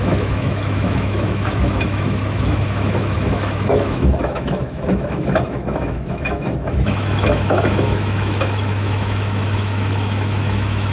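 Siemens front-loading washing machine tumbling wet laundry in its drum, the water sloshing and splashing over a steady low hum. The hiss dips for a couple of seconds around the middle, with a few louder splashes.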